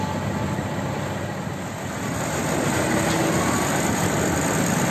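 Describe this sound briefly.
Isuzu concrete pump truck working during a concrete pour: its diesel engine runs under load driving the pump, a loud steady mechanical din.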